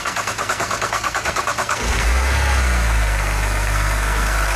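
BMW 330i E90 straight-six being started: the starter cranks in rapid, even pulses for about two seconds, then the engine catches and runs steadily. It runs lumpy because its new Valvetronic servo motor has not calibrated itself.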